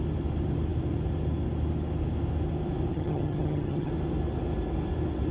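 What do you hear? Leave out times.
Cabin noise of an Airbus A320 in its climb after takeoff: the steady, loud drone of the engines and rushing air, with a low hum underneath.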